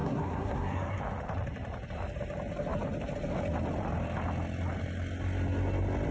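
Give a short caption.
2005 Vespa PX150's two-stroke single-cylinder engine running under way.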